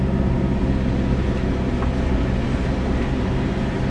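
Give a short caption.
Car engine and road noise heard from inside the cabin of a moving car, a steady low hum.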